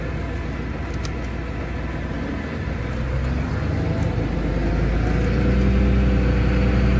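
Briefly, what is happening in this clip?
Tractor's diesel engine running steadily.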